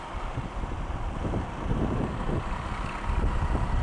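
Motorcycle riding at low speed, with engine hum and road noise heard from the rider's own camera and wind rumbling on the microphone. It grows a little louder near the end.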